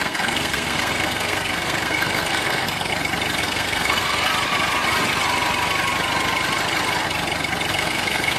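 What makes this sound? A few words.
tractor engine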